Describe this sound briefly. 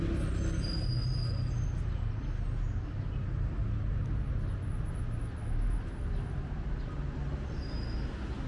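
Road traffic on a city street: a steady noise of vehicle engines running and passing.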